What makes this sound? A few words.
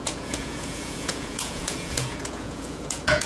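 clicks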